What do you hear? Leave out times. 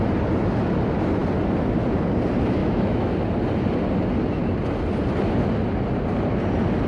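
Loud, steady low rumbling noise that does not break or change.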